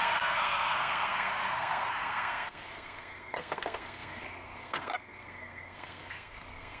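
Road traffic noise from a passing car fades and then cuts off about two seconds in. A few light metallic clinks follow as the lid is handled on a camping cooking pot, with two sharp clinks a little later.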